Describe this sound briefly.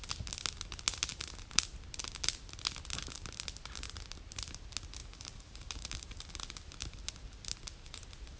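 Wood campfire crackling, with many sharp, irregular pops.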